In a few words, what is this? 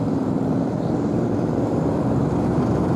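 car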